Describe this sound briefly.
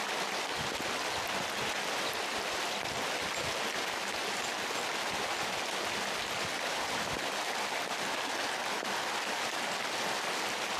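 Steady rain falling, an even hiss, with a few sharp taps scattered through it.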